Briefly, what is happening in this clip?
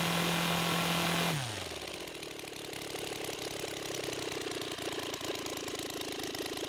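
Roto 130 FSI three-cylinder model aircraft engine running with its propeller on a test stand.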